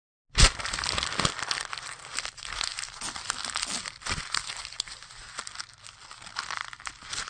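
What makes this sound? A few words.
crinkling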